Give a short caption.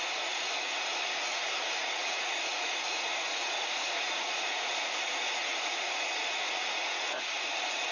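iTeraCare THz health blower wand running.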